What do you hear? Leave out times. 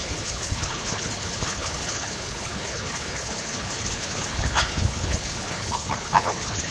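Greater flamingos honking: a few short goose-like calls.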